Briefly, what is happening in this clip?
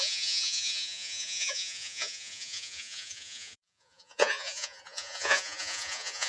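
Cooked rice sizzling as it fries in oil in a metal pan, stirred and turned with a metal spatula that scrapes and taps the pan.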